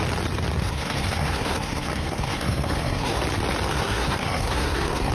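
Heavy rain falling on a tent, heard from inside it: a dense, steady hiss of countless drops that swells a little past the middle.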